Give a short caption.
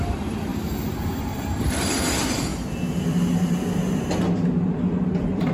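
Abukuma Express 8100 series electric train standing at the platform, its equipment humming steadily.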